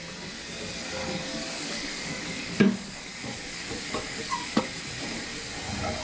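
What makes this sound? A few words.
shower sprayer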